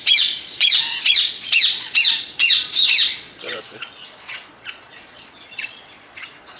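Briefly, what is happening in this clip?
Parrots squawking.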